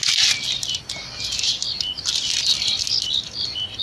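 Small foil packet crinkling and rustling in the hands as it is opened, loudest for the first half second, then quieter handling rustle.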